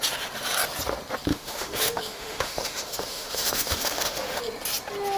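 Cardboard box and polystyrene packaging of a model building being handled and opened: scattered clicks and rustles, with a few short squeaks, the longest near the end.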